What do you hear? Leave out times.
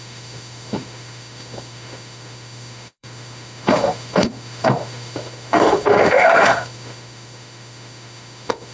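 Scattered knocks and clinks of cups and utensils being handled on a steel counter.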